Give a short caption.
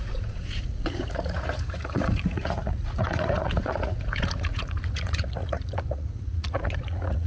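Hands scrubbing live snails with a cloth in a plastic bowl of water to wash off their slime: irregular sloshing and splashing with sharp knocks of the shells.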